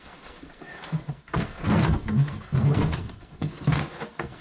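Chest freezer lid opened, then a run of thunks, knocks and clatter as things are handled inside it, with a sharp knock about three and a half seconds in.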